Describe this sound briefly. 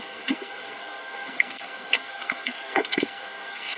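Handling noise of hard 3D-printed plastic airframe parts being fitted together.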